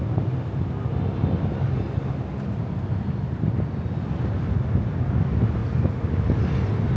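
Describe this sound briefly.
A car driving through city traffic: a steady low rumble of road and engine noise.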